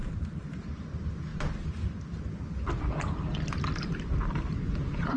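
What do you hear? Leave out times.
Wet squelching, scraping and dripping as mud and sludge are scooped by a rubber-gloved hand out of a clogged yard drain, with scattered small clicks.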